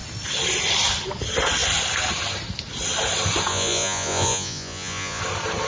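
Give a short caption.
Hands scrubbing the soapy, wet coat of a Cavalier King Charles spaniel: a few light clicks.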